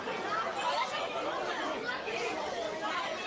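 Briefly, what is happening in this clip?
Background chatter: many voices talking over one another at a steady level, with no single voice standing out.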